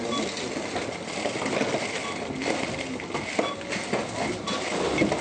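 Supermarket checkout sounds: coins and goods clinking with scattered clicks and rustling over a steady shop hubbub.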